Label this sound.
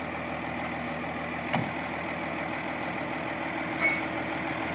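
truck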